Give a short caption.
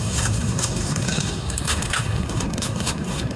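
Scissors snipping through a rhinestone transfer sheet and its plastic protective film: a run of small, irregular clicks and crinkles as the blades close and the film shifts.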